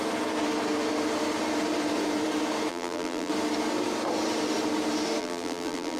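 Steady machine hum from a hydraulic cold plate-forming press, with a faint click about four seconds in.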